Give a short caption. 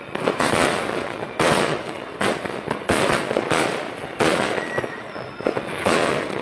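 A 228-shot aerial fireworks cake firing shot after shot, each a sharp launch and burst.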